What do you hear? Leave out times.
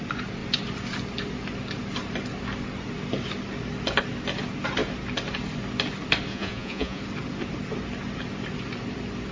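Close-up eating sounds: scattered small clicks and smacks of chewing and of gloved fingers picking at food on a plate, at an irregular pace, over a steady low hum.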